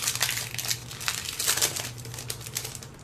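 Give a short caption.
Plastic wrapper of a Magic: The Gathering Onslaught booster pack crinkling as it is torn open and pulled apart.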